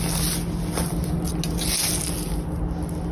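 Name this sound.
footsteps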